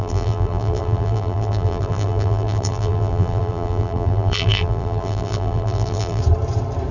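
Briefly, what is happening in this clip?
Light clicks, taps and scrapes of tools and a laptop motherboard being handled on a repair mat.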